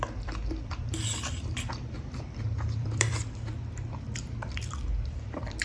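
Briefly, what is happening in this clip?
Close-miked chewing and slurping of instant noodles, with sharp clicks scattered throughout.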